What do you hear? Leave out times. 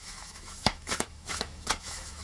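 A deck of tarot cards being shuffled by hand: a string of irregular sharp snaps as the cards drop and strike each other, with soft rustling between them.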